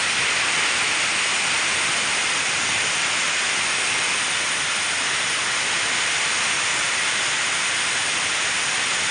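A steady, even hiss with no other sounds.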